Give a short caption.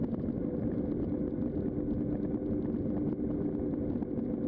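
Zero FX electric motorcycle underway: wind rushing over the microphone and road noise.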